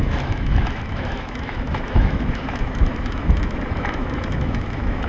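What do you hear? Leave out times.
Mountain bike riding fast over a dirt trail, heard through a handlebar-mounted camera's microphone: a continuous rumble of tyres and bike rattling over rough ground, with wind buffeting the microphone and irregular jolts from bumps.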